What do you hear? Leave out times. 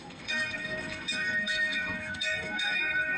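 Steam whistle of a small narrow-gauge steam locomotive: a hiss of steam.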